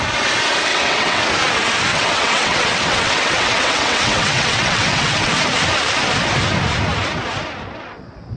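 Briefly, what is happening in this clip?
Two anar fountain fireworks taped to the blade tips of a pedestal fan hissing as they spray sparks and spin the blades.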